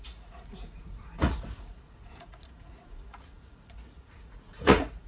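Plastic parts of an airsoft MP5 hop-up unit being handled and fitted together: light ticks and rubbing, with two louder sharp knocks, one about one and a half seconds in and one about five seconds in.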